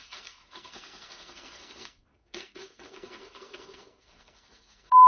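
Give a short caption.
A shoe brush scrubbing a black leather shoe in runs of quick scratchy strokes, with short pauses between the runs.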